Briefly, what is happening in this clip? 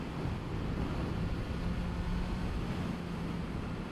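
Wind buffeting the microphone of a Honda CBR1000RR Fireblade SP2 on the move, with the bike's inline-four engine running steadily underneath at a constant cruise.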